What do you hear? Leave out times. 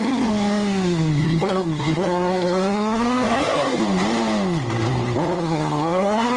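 Super buggy's engine racing on dirt, heard close from on board.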